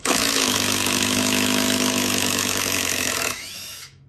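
Makita 18V cordless impact driver hammering steadily for about three seconds as it runs a long drill bit into a wooden log, then stops with a short rising whine as the motor winds down.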